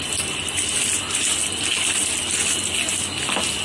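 A spoon stirring and mashing wet rice mixed with curd and milk in a bowl, with a couple of light clicks of the spoon against the bowl.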